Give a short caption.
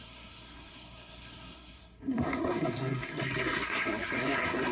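A 1973 Kohler Placid siphon-jet toilet flushing.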